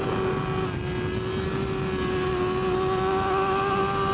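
A 2009 Chevrolet Duramax LMM 6.6-litre V8 turbodiesel pickup pulling under throttle on the road. It runs with a steady whine over a low rumble.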